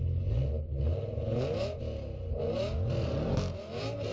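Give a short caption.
Exhausts of an Audi RS6 V8 and a BMW M5 V10 idling steadily.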